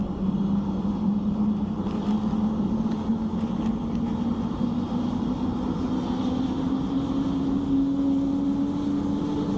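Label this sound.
helicopter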